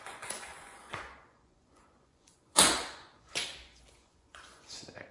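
A golf club striking a ball off a hitting mat indoors: a sharp smack about two and a half seconds in, then a few lighter knocks, each ringing out briefly in the room.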